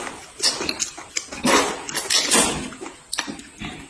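A person slurping noodles noisily off chopsticks in a string of short slurps, the loudest about one and a half seconds in.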